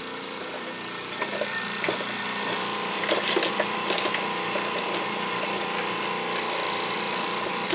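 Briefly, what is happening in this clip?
Scattered sharp metal clanks and knocks as a bent steel shaft is set up and worked in a hydraulic shop press to straighten it.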